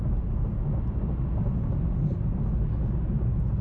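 Steady low rumble of a Chevrolet Camaro ZL1's supercharged V8 and its tyres on the road, heard from inside the cabin while cruising at highway speed.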